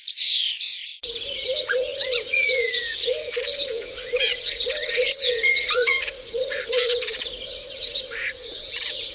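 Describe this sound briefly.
Common starlings calling: a dense, continuous chatter of clicks, rattles and squeaks from several birds, with drawn-out falling whistles now and then.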